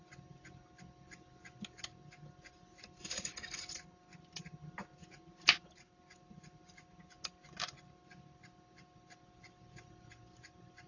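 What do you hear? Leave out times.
Marker and ruler handled on a bare circular saw blade.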